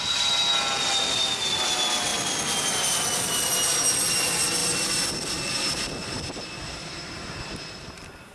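Twin rear-mounted turbofans of a Bombardier Challenger business jet at takeoff power as it climbs away, a loud jet noise carrying a high whine that slides steadily down in pitch. The sound thins out near the end.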